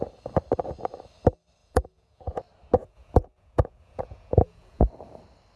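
Handling noise from a phone carried by hand while walking: an irregular run of soft knocks and taps, about two or three a second, that stops about four and a half seconds in.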